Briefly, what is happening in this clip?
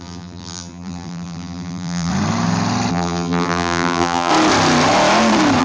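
Off-road buggy engine revving hard in two long full-throttle bursts.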